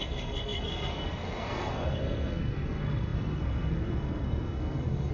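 Outdoor street traffic noise, a steady low rumble, with a brief run of short high tones near the start.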